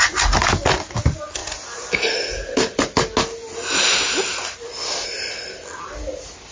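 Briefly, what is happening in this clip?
Cardboard DVD box set being handled and opened by hand: soft rustling and scraping of the card packaging.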